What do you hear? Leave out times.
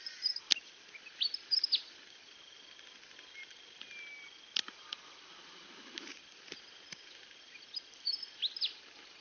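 Birds calling in the bush: short high chirping phrases in a few clusters over a faint steady high tone, with three sharp clicks.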